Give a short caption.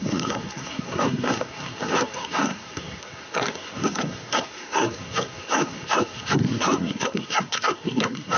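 A 1084 carbon-steel Kephart-pattern knife shaving feather-stick curls down a stick of fatwood.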